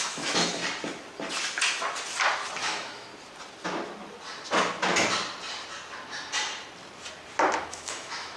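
Sheets of printer paper rustling and sliding over a wooden tabletop as they are moved and lined up, in several short irregular bursts.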